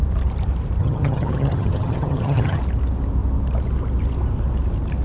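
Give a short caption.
Low, steady wind rumble on the microphone over water lapping against a float tube, with scattered small ticks and splashes.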